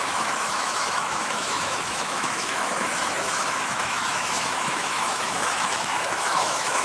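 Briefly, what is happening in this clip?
HO gauge model train rolling on sectional track, heard from a camera car riding on it.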